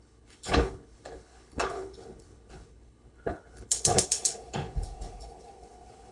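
A series of separate knocks and clicks, with a quick run of about six clicks around four seconds in.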